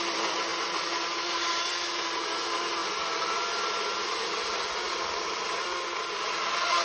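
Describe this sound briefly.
EGO 16-inch battery electric chainsaw with a conventional chain rip-cutting a maple log lengthwise.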